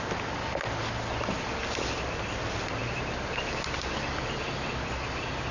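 Outdoor ambience with a faint, regular insect chirping, broken by a few sharp clicks, the loudest about half a second in and another about three and a half seconds in.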